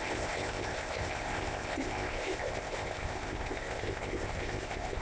Chastre, Belgique - Houssière river
The small Houssière river, in a bucolic landscape. During all recording, a cat is looking to this strange scene, and is rolling on the ground :)
Chastre, Belgium, 14 August, 20:30